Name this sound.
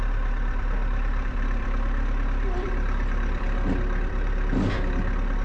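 skid steer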